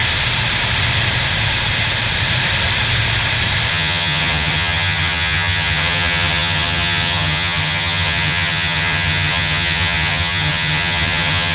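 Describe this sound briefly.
Loud, steady rush of air over the camera microphone during a wingsuit BASE jump in flight, a dense hiss with a low rumble.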